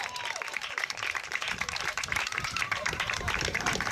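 A small audience applauding: many hands clapping in a dense, uneven patter.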